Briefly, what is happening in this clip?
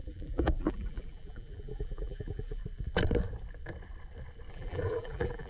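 Water sloshing and splashing.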